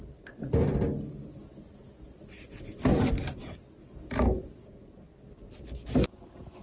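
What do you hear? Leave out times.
A kitchen knife cutting tomato halves into wedges on a cutting board.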